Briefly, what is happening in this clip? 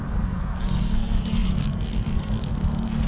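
Crickets trilling steadily over a low wind and handling rumble on the camera microphone. A few short whirring bursts come from a baitcasting reel while a hooked fish pulls on the rod.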